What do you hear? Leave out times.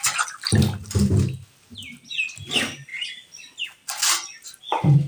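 Water splashing and sloshing in a stainless steel bowl as peeled onions are rinsed by hand, in short, uneven splashes.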